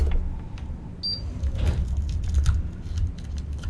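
Scattered light clicks and taps from small-parts handling at a repair bench, over a steady low hum. A very short high beep sounds a little over a second in.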